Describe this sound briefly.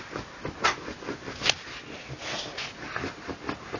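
A small dog curled in its pet bed making a quick, irregular run of short snuffly sounds.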